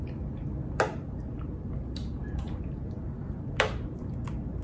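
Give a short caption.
Close-miked eating of chicken noodle soup.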